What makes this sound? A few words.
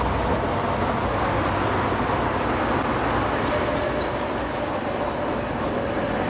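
tram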